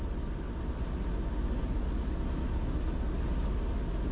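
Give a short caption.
A car driving at speed, a steady low rumble of road and engine noise.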